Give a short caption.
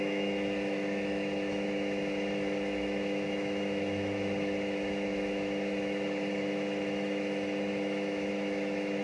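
Front-loading washing machine spinning its empty drum at a steady speed: an even motor whine over a low hum, holding one pitch.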